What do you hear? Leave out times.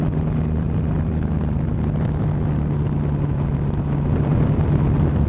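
The R/C Sopwith Camel model's motor and propeller droning steadily right beside the onboard camera.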